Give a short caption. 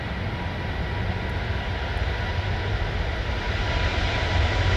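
Boeing 777 jet engines on a takeoff roll, a high whining tone over a deep rumble.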